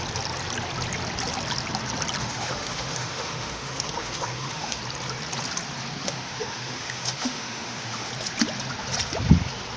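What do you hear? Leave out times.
Shallow stream water running and trickling over rocks.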